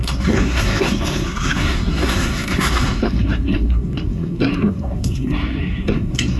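Close-up chewing of a fried chicken slider, with soft crunches and scattered small mouth clicks.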